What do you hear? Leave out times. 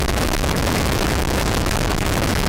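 Open-cockpit biplane in steady cruise: engine drone and rushing wind buffeting the microphone, so loud it pins the recording at full scale and stays unchanged throughout.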